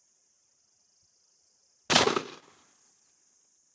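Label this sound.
shotgun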